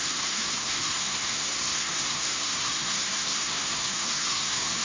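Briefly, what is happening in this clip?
Small waterfall pouring over a rock ledge into a pool: a steady, even rush of falling water with a strong hiss.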